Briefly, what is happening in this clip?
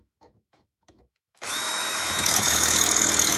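Cordless drill boring into an Ultion 3* Diamond euro lock cylinder clamped in a vise, working through the lock's long firing pin.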